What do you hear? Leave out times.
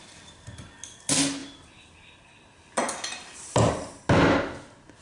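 Fencing pliers used as a hammer, knocking and prying at a painted wooden window stop and its nails. There are about eight sharp, irregular knocks with a scraping stretch between them. The stop is stuck fast under decades of paint, as if glued.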